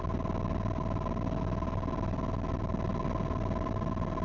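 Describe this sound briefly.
Helicopter in flight heard from inside the cabin: a steady engine and rotor drone with a constant whine that holds one pitch.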